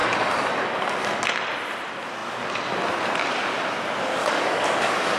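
Ice hockey play on a rink: a steady hiss of skates scraping the ice, broken by a handful of sharp clacks from sticks and puck.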